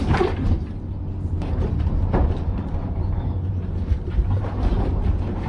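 Steady low drone of a fishing boat's engine, heard from inside the wheelhouse, with scattered knocks and clatter over it.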